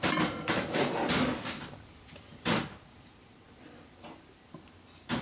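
Metal clinks and knocks as a brake caliper and its bracket are shifted against the disc rotor to line up the bolt holes: a cluster of short clinks in the first second and a half, then one knock about 3 s in and another near the end.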